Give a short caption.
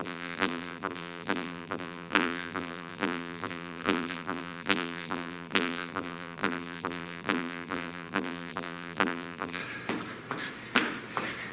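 Jumping jacks.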